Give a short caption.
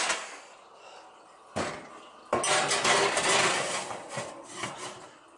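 Plastic bag crinkling and rustling as frozen mini pastry bites are shaken out onto a baking tray, with the bites and tray clattering. The handling comes in two long bouts with a pause between.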